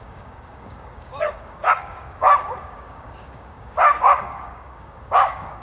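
A dog barking: about six short, sharp barks, coming singly and in one quick pair, spread over a few seconds.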